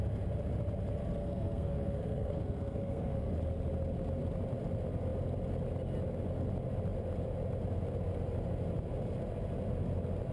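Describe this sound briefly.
Piper Warrior II's Lycoming O-320 four-cylinder engine and propeller heard from inside the cabin, running at low power through the final approach, landing and rollout.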